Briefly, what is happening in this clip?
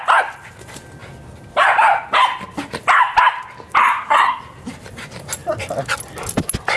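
Dog barking in play.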